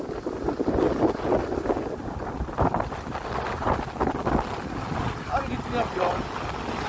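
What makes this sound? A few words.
skiing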